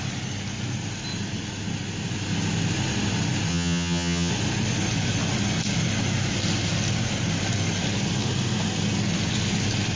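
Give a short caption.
Chicken tocino sizzling in a nonstick frying pan over a steady low hum.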